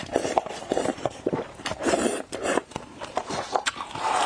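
Close-miked eating sounds of a person drinking broth from an instant-noodle cup, then chewing and swallowing: irregular wet mouth clicks, sips and gulps.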